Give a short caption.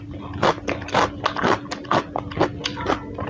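Close-up crunching of raw bitter gourd being bitten and chewed.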